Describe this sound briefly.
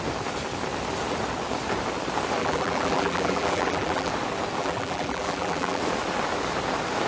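Heavy rain falling on grass, trees and a paved path: a steady, dense hiss of rain.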